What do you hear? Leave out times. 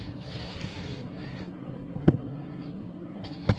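Wooden straightedge scraping over wet cement plaster on an aerated-concrete block wall, with a steady machine hum underneath and a few sharp knocks.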